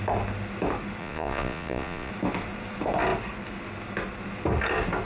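Footsteps on a bare floor: irregular knocking steps, about two a second, as people walk across the room, the loudest pair near the end.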